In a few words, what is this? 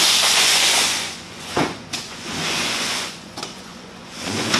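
cardboard box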